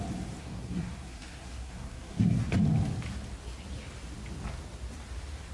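Microphone handling noise as a microphone is passed from one speaker to the next: low rumbling and dull bumps, loudest in one heavy thump-and-rumble about two to two and a half seconds in.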